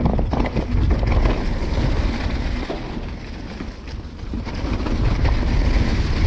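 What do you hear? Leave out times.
Mountain bike riding down a rocky, leaf-covered dirt trail: tyres running over dirt, leaves and rocks with many rattles and knocks from the bike, under a heavy wind rumble on the microphone.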